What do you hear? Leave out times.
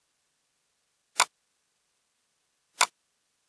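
Computer mouse clicking: about twenty single sharp clicks at irregular intervals.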